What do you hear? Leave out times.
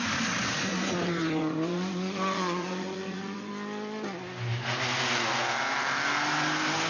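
Rally cars driven flat out on a tarmac stage, engines revving hard, the pitch climbing through the gears and dropping as the drivers lift and brake for corners, several times over.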